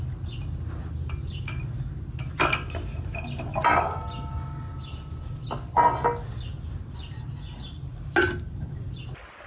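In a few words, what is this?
rooster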